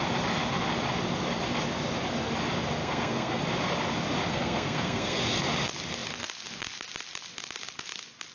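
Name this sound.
firework fountain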